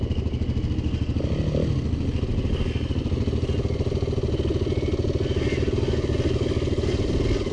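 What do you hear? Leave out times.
Quad and dirt bike engines running steadily at idle.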